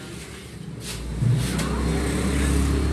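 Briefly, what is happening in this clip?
A single sharp chop of a butcher's cleaver into a wooden chopping block.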